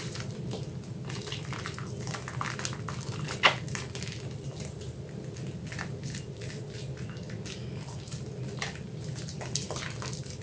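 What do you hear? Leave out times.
Hands working a bar of Dove soap in thick lather: soft wet squishing and crackling of foam.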